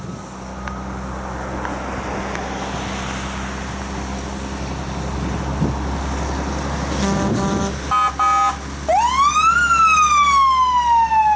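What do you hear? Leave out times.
Convoy of heavy trucks driving past, their diesel engines running with a steady low drone.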